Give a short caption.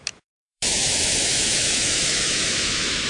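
A few faint clicks, a moment of dead silence.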